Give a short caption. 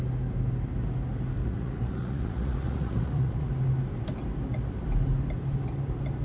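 Inside a car cruising on an expressway: steady tyre and road noise with a low engine hum.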